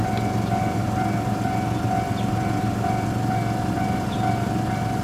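JR West 103 series electric train giving a steady whine over a continuous low rumble, with a few faint ticks.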